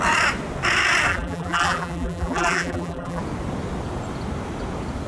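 Fledgling large-billed (jungle) crow giving four harsh, hoarse calls in quick succession, the third one short, then falling silent about two and a half seconds in.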